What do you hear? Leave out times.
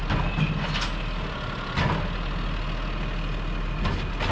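Garbage truck's diesel engine running as the truck drives close past.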